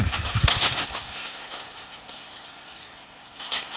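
Crows flapping their wings inside a chicken-wire trap cage, a quick run of soft thumps in the first second and a half, then quieter, with a few sharp clicks near the end.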